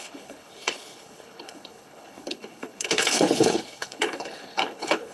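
Handling noise as a power cord is plugged into the back of a hot air rework station: scattered sharp clicks and knocks, with a burst of rustling and scraping of cables about three seconds in.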